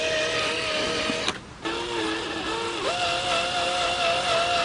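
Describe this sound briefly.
Cordless drill driver's motor whining as it turns a screw extractor bit into a stripped screw head in wood, run in reverse to back the screw out.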